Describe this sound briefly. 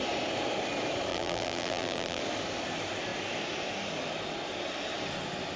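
Boeing 737-800's CFM56-7B turbofan engines at taxi idle as the jet rolls past close by.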